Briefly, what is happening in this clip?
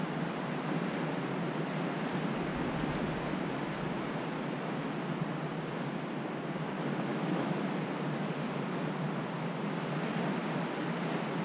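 Steady wash of surf breaking on a rocky beach.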